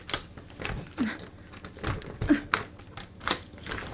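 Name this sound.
clicks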